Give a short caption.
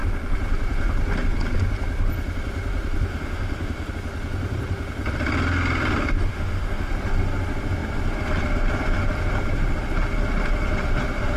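Dual-sport motorcycle riding slowly over a rocky dirt track: a steady low engine rumble, muffled, with scattered knocks and rattles from the rough ground.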